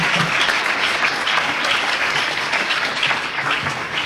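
Audience applauding, a dense patter of many hands clapping that begins to thin out near the end.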